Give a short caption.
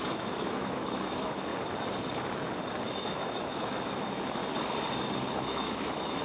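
Royal Navy AW101 Merlin helicopter hovering: the steady sound of its three turboshaft engines and main rotor, with a constant high whine running over it.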